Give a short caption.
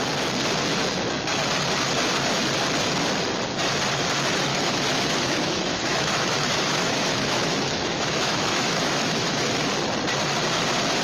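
Freight train of coal hopper cars rolling past close by, a loud, steady rumble and rattle of steel wheels on the rails.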